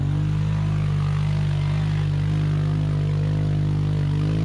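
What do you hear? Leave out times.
An off-road vehicle's engine held at steady high revs, loud and even with slight wavers, as it pulls under load through a mud pit.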